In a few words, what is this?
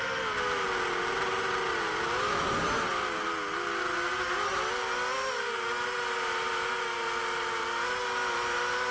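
quadcopter motors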